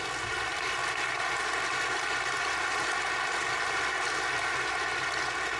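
Audience applauding, a steady, fairly faint patter of many hands clapping.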